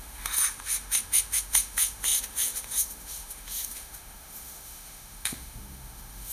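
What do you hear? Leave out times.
Aluminium flashlight head being screwed onto its body tube.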